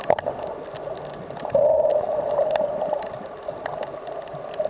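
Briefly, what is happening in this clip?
Underwater sound picked up by a snorkeller's camera.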